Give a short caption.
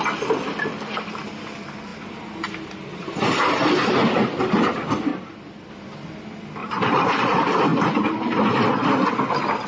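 Sany hydraulic excavator's diesel engine running steadily under load while the steel bucket scrapes and digs through a pile of broken rock, with rocks clattering.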